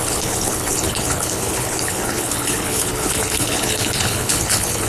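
Tomato-masala curry gravy simmering and bubbling in a kadai, a steady hiss with occasional small pops and clicks, the sharpest just before the end.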